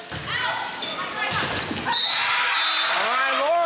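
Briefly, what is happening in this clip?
Volleyball struck several times during a rally in a large gym.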